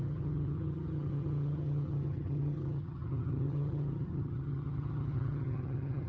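ATV engine revving and held high with short dips, then dropping to a lower, steady pulsing run about four and a half seconds in, as the four-wheeler strains in a mud hole where it is stuck.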